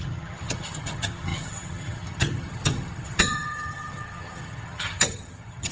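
Metal clicks and clanks as a new rear shock absorber on a Nissan D21 Hardbody pickup is swung onto its mounts and handled with tools, with one sharp metallic strike a little before midway that rings on for over a second. A steady low hum runs underneath.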